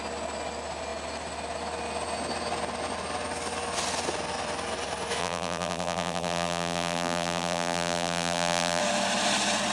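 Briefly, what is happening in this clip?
Diesel-electric locomotive of a Long Island Rail Road DE30AC type pushing a departing train: the engine throttles up under load and its note rises slowly in pitch.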